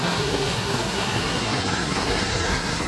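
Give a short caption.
Steady rushing of a waterfall cascading over rock into a pool.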